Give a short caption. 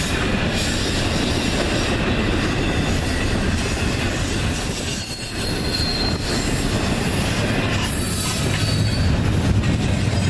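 Intermodal freight train's well cars rolling past: a steady rumble and rattle of steel wheels on rail, with brief dips in the noise as gaps between cars go by. Faint high wheel squeal comes and goes.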